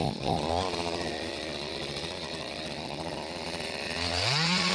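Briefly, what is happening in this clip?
Petrol chainsaw pull-started.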